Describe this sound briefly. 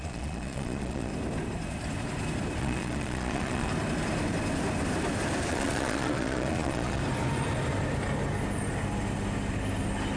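British Rail Class 31 diesel locomotive running under power as its train of coaches rolls past on the rails, a loud, steady engine drone over the rumble of the wheels.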